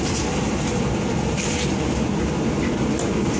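Steady low hum of running equipment, like a fan, with two faint clicks, one just after the start and one near the end.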